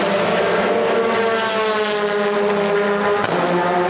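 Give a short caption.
Alfa Romeo Giulietta Veloce TCR race car's 1.75-litre turbocharged inline-four accelerating hard.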